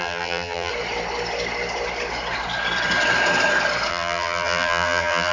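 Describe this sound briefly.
Pacific Hydrostar 1 HP well pump running, its electric motor humming steadily.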